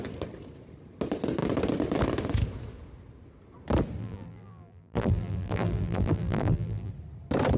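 Fireworks display: aerial shells bursting in rapid volleys of sharp bangs and crackle. A lone bang comes in a lull near the middle, then a fresh run of heavy bangs toward the end.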